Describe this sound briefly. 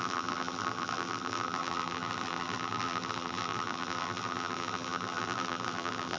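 Tractor engine running steadily, driving a tubewell water pump.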